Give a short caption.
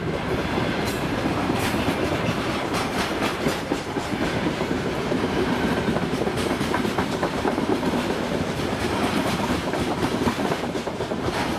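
Freight train of hopper wagons rolling past close by: a steady rumble of wheels on rail with clusters of clickety-clack as the wagons' wheelsets cross the rail joints.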